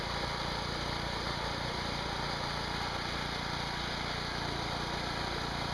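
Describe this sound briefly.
Pressure washer running steadily, its high-pressure water jet hissing into the spinning disks of a 24-inch boundary-layer Tesla turbine while a propane torch turns some of the spray to steam. The noise stays level throughout, with no rise or fall.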